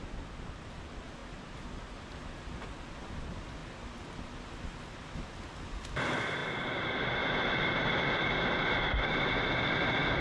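Heavy tropical rain pouring down in a steady hiss. About five and a half seconds in it becomes suddenly louder, with a steady high-pitched layer on top.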